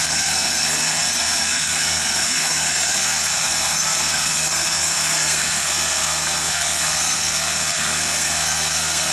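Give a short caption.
TimberKing 2000 portable bandsaw mill sawing a cant of Elaeocarpus grandis: the engine runs steadily under load as the band blade cuts along the board, a steady engine hum under a dense high hiss of sawing.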